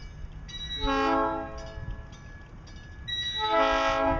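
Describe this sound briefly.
Horn of a South Shore Line Nippon Sharyo electric multiple-unit car sounding a series of long and short blasts as the train approaches.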